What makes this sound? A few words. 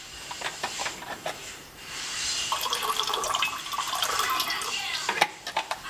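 pouring water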